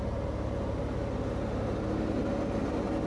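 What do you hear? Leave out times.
Porsche 911 (996) Carrera's 3.6-litre flat-six engine idling steadily.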